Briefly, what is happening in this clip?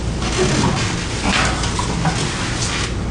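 Light handling sounds: a few soft knocks and rustles as a spirit level is picked up and set on top of a wooden chandelier beam.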